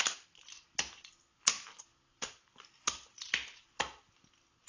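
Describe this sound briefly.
Sneaker soles stepping on and grinding small miniature figurines and their square bases against a hard floor.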